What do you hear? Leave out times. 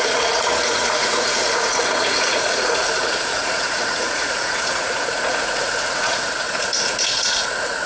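Liquid poured from a stainless steel pot through a funnel into a plastic measuring jug.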